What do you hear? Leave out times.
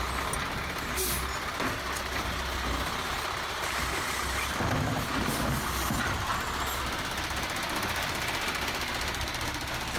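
Peterbilt side-loader garbage truck running its engine and hydraulics as its Autoreach automated arm lifts a cart, dumps it and sets it back down.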